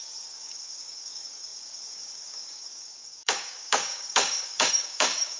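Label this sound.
hammer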